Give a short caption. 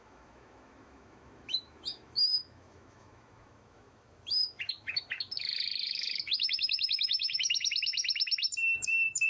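Domestic canary singing.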